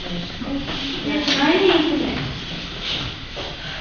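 Indistinct, quiet talk among several people, with one voice rising and falling briefly around the middle.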